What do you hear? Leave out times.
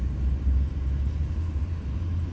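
Car engine idling with a steady low rumble, heard from inside the cabin.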